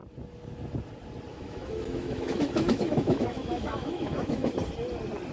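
Medha-electrics EMU local train running, heard from inside the coach: a steady rumble and a steady motor tone, with a run of sharp wheel clicks over rail joints about three seconds in. Voices are heard over the train noise.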